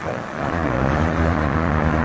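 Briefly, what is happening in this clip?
City street traffic noise.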